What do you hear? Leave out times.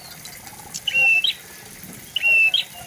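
Prenjak lumut, a tailorbird, calling over and over.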